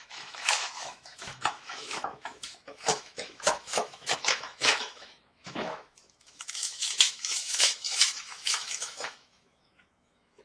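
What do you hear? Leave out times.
Trading-card packs being torn open and cards and box handled: crinkling of foil wrappers with sharp clicks and taps.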